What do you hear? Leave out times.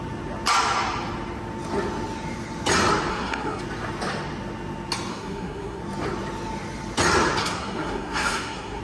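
Steel reinforcing mesh clanking and rattling against the steel pins of a mesh bending machine as it is handled: about six irregular sharp metallic clanks with short ringing.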